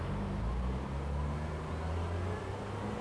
嘉和, Jiahe, Fangshan Township - In the village of Haiti
In the village of Haiti, traffic sound, Sound of the waves, birds sound
Zoom H2N MS+ XY
Pingtung County, Taiwan, 24 April 2018